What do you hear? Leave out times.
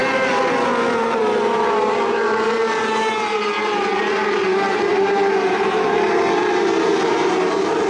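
A pack of Formula 500 speedway cars racing on a dirt oval, engines running at high revs, the pitch rising and falling as they power down the straights and lift for the turns.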